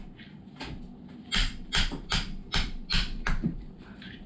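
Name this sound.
hammer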